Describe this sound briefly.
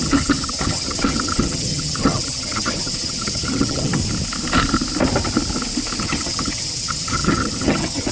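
Bicycle rolling fast over a bumpy dirt trail: a steady rumble of tyres on dirt, with frequent sharp knocks and rattles as it jolts over roots and bumps, and some wind on the microphone.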